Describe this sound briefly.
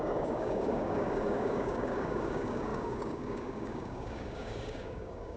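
HG P802 8x8 RC truck's 550 brushed electric motor and gear drive running as it crawls over rocks and dirt.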